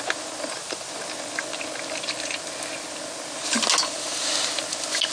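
Gloved hands handling a plastic quart bottle of motor oil: light rubbing and small clicks, a sharp tap a little after four and a half seconds in, over a faint steady hum.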